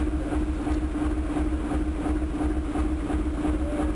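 Boat engine running steadily underway: an even low pulsing with a steady hum above it.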